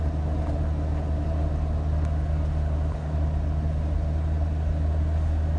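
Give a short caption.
Car engine and road noise heard from inside the cabin while driving at a steady pace, a loud, even low hum.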